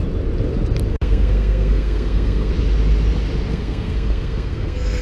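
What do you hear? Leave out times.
Wind rumbling on the camera microphone over steady traffic noise at a kerbside bus stop, with a large coach standing close by.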